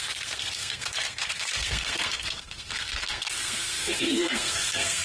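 Ground beef sizzling as it browns in a stockpot on a gas stove, with a metal utensil scraping and knocking against the pot as the meat is broken up.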